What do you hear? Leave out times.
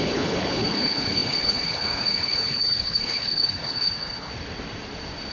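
EP07 electric locomotive and its passenger coaches rolling past on the station track with a steady rumble of wheels on rails.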